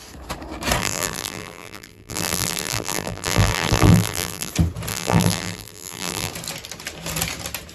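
Tissue wrapping paper crinkling and rustling as a cardboard shoe box is opened and a hand rummages inside and lifts out a sneaker, with two louder bursts of handling about three and a half and five seconds in.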